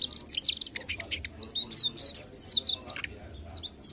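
Mugimaki flycatcher singing a fast, unbroken twitter of short high notes that slide up and down.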